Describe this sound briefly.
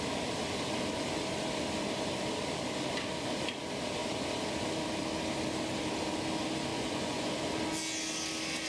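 Thickness planer with fresh Tersa knives milling a black walnut board, a steady loud cutting noise.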